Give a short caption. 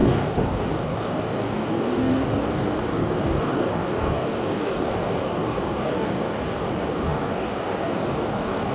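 Inside an R68 subway car.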